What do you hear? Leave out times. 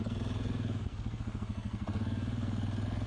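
ATV engine running steadily under way on a dirt trail, heard from on the quad itself.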